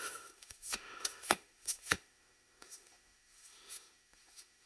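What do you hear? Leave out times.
Wixoss trading cards being flicked through by hand.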